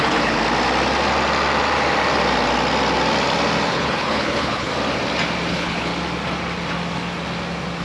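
Heavy diesel farm machinery running steadily: a low engine hum under a broad rushing noise that slowly eases off.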